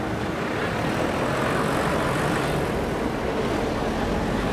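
Diesel tractor engines running steadily as tractors pull out one after another onto the road.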